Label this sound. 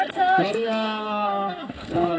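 cricket bat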